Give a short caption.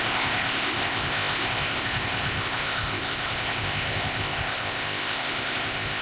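Steady heavy rain pouring down on banana plants, a constant even hiss.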